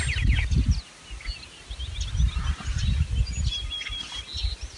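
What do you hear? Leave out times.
Several wild birds singing over one another in repeated rapid trills and chirps. Gusts of wind buffet the microphone now and then.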